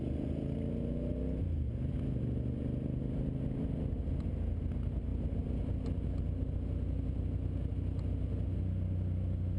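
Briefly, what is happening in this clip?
Ducati Monster 800's air-cooled L-twin engine running while riding in traffic.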